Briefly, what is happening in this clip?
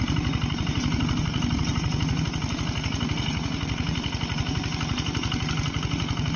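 4GK-90 reaper binder's 6.6 hp water-cooled diesel engine running steadily under load as the machine cuts grain, with a dense low rhythmic pulse.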